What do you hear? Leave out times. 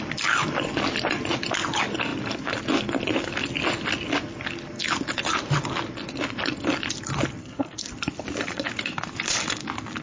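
Close-miked eating of crispy fried chicken: repeated crunchy bites into the breaded skin with chewing between.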